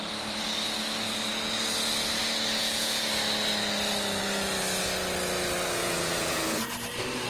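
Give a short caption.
A CBT Pro Stock pulling tractor's diesel engine runs at high revs under heavy load as it drags the weight-transfer sled, steady and loud.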